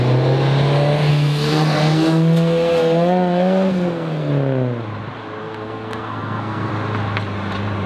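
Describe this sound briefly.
Toyota AE86 Sprinter Trueno's 1.6-litre 4A-GE twin-cam four-cylinder engine pulling past, its pitch rising, holding.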